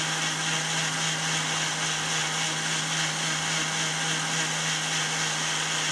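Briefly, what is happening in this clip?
Braun glass-jar blender motor starting and running steadily at speed, beating three raw eggs into a froth.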